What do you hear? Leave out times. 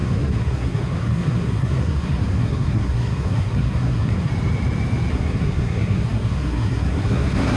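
Ride on a scooter in street traffic: a steady low rumble of engine and road noise.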